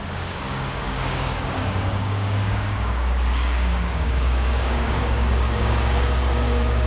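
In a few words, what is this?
vehicle engine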